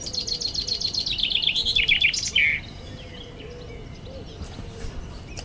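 A songbird singing: a fast run of chirping notes that falls in pitch over about two and a half seconds, followed by faint, scattered chirps.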